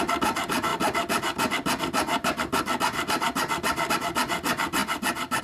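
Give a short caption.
Bare hacksaw blade, held in the hands, sawing in quick, even back-and-forth strokes through the protruding end of a metal threaded insert to cut it flush with the plywood.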